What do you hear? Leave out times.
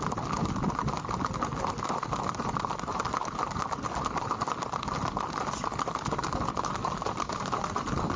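Many horses' shod hooves clip-clopping fast and continuously on asphalt as a group rides together at the brisk traqueo gait.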